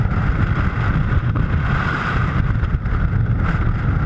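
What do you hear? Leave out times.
Freefall wind rushing over a skydiver's camera microphone: loud, steady, with a deep rumble and a hiss.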